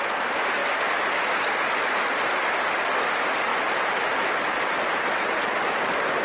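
Large stadium crowd of football supporters clapping and cheering, a steady loud din with no breaks.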